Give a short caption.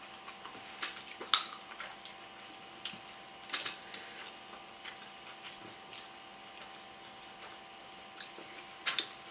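Crab leg and shrimp shells being cracked and picked apart by hand, with wet chewing and squishing of the meat: scattered sharp snaps and clicks.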